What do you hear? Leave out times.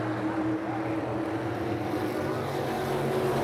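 Pack of SK Light modified race cars running at speed around a short oval, several engines overlapping in a loud, steady drone.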